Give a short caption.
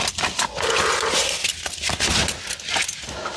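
Insulated canvas coveralls being pulled on: stiff fabric rustling.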